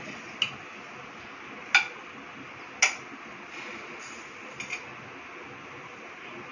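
Metal spoon clinking against a plate while scooping rice: four sharp clinks over the first three seconds, then two softer ones about five seconds in.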